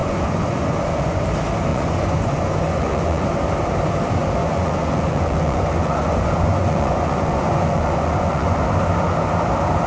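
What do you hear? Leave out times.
Siemens SD-160 light rail car running between stations, heard from inside the passenger cabin: steady running noise of the car and its wheels on the rails, unbroken throughout.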